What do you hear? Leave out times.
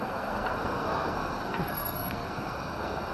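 Steady wind and road noise of a bicycle ride along a city street, with car traffic passing close alongside.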